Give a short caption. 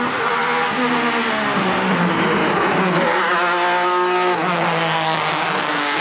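1996 Alfa Romeo 155 V6 TI DTM race car's V6 engine at high revs, climbing through its gears in quick stepped upshifts of the sequential gearbox and falling back on lift-off and downshifts as the car laps past.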